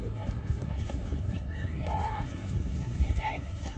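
A horse cantering over grass some way off, its hoofbeats under a low, uneven rumble. A few short, high gliding calls come around the middle and again near the end.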